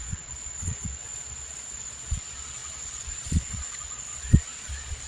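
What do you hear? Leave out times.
Wind buffeting the microphone in uneven low rumbles and thumps.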